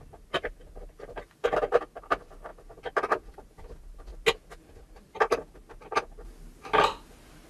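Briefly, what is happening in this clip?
A screw being driven by hand with a screwdriver to fasten a 3D-printed plastic mount, heard as irregular scratchy creaks and sharp clicks in short spurts, with small handling knocks.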